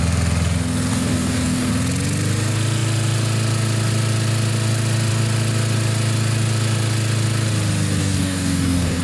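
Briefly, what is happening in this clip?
Briggs & Stratton single-cylinder four-stroke lawn mower engine running, not yet fully warm.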